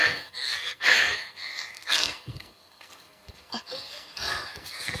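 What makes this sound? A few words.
breathing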